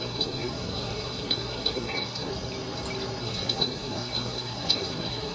Soundscapes > Other
Still hum shine drops 01/29/2023
Still hum shine drops